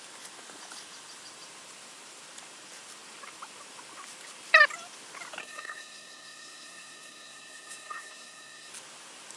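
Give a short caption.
Juvenile common kingfishers giving short, squeaky calls now and then.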